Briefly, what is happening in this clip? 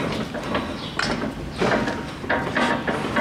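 Irregular metal clinks and knocks as a Toyota Caldina front wheel hub and steering knuckle are handled and set in place on a shop press, ready for the hub to be pressed into its new bearing.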